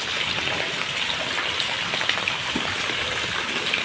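Heavy rain falling steadily on a flooded street: a dense, even hiss of drops splashing into standing water.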